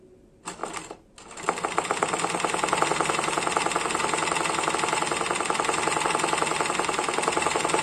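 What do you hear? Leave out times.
Janome 813 sewing machine stitching in fast runs during hand-guided hoop embroidery.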